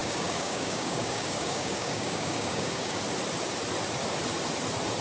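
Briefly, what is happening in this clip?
Multi-tiered waterfall pouring over rock ledges into a pool: a steady, unbroken rush of falling water.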